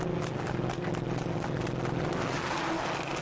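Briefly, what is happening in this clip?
Horse trotting hard on a paved road pulling a two-wheeled cart, hooves and cart clattering, with motor vehicle engines running close behind.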